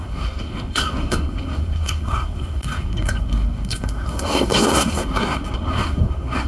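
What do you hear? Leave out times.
Close-up chewing and crunching of sugary flake cereal in milk, with scattered sharp clicks of a metal spoon against a ceramic bowl.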